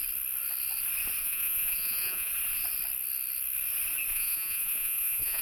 Dogs barking, Frogs chirping, Bird sounds
Nantou County, Puli Township, 華龍巷164號, 19 April 2016, ~19:00